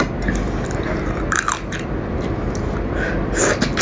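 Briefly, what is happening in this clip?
Close-up eating of raw crab: chewing and biting into crab legs, with many short, sharp cracks and crunches of shell scattered throughout.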